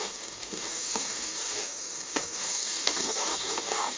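Chicken pieces sizzling in butter and olive oil in a nonstick frying pan, with a wooden spatula stirring them and making several short scrapes and taps against the pan.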